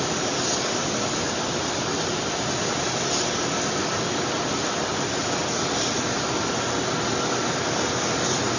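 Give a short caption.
Eastwood gravity-feed spray gun hissing as it sprays epoxy primer, the hiss swelling with each pass. A steady low hum of shop fans runs underneath.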